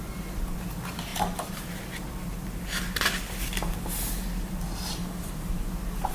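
Pages of a paperback colouring book being turned and pressed flat by hand: a few brief papery rustles and swishes, over a steady low hum.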